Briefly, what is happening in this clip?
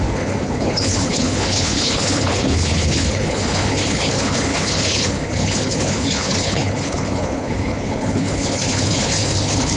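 Kitchen tap running into a plastic basin as rice is rinsed in it, with water splashing and sloshing; the flow thins or pauses briefly a few times.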